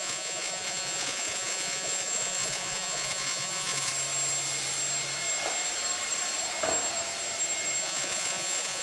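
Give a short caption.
YOKEKON cordless stick vacuum running steadily with a high motor whine while its mop head is pushed back and forth over tile floor. A low hum comes and goes in stretches, and there are a few faint knocks.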